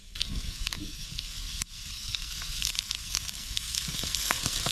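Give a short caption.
Meat sizzling on a hot stone slab over a wood fire.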